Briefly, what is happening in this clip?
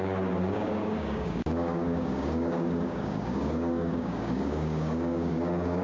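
1933 MG J2's supercharged four-cylinder engine running while stationary, blipped repeatedly so its pitch climbs and falls again and again.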